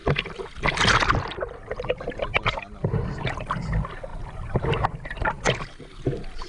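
Sea water sloshing and splashing against a camera that dips in and out of the waves, heard as irregular splashes over a low rumble.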